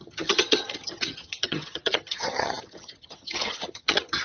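Crinkly plastic snack wrappers crackling as they are torn and peeled open, mixed with close-miked slurping and chewing of noodles.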